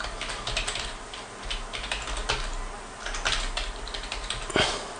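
Computer keyboard being typed on, picked up faintly by a close desk microphone: irregular light key clicks, with a louder click about four and a half seconds in.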